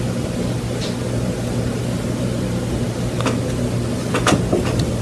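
Steady low hum of room tone, with a few faint soft clicks and rustles from the middle on as the handheld camera is moved close to a face.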